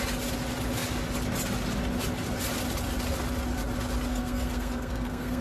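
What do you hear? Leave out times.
Heavy-duty aluminium foil crinkling and rustling in irregular crackles as it is folded and pressed around a brisket, over a steady low hum.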